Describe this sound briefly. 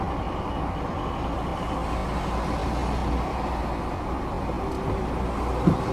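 Steady low rumble of engines in slow road traffic.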